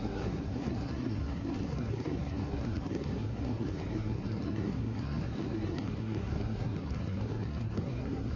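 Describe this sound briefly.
Boeing 737-500 cabin noise over the wing: the CFM56 engines at takeoff and climb power make a loud, steady rush with a deep rumble, as the aircraft lifts off and climbs away.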